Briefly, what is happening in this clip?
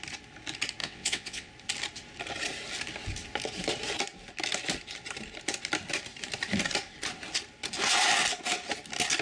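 Hands handling a clear plastic packaging tray, a foam sheet and a cardboard box: irregular plastic clicks, crinkles and rustles.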